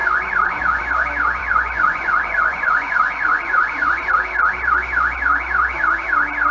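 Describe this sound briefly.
Car alarm siren sounding continuously in a fast, evenly repeating up-and-down warble.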